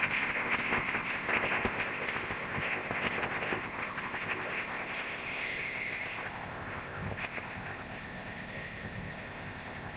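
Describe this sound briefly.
Go-kart running around an indoor track, heard on board: a steady, rough drone with a faint pitch that drifts up and down.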